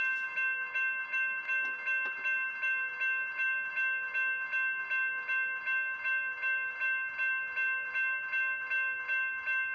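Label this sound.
crossing bell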